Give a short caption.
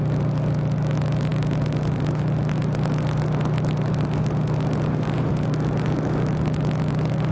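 Buell XB9SX's air-cooled V-twin engine running steadily at road cruising speed, over a constant rush of riding noise.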